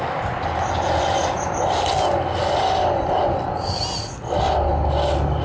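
Hydraulic system of a 1/14-scale RC wheel loader working as the bucket tilts and lifts: a brushless gear pump and valves give a wavering mechanical whir. A steady low hum joins about four and a half seconds in.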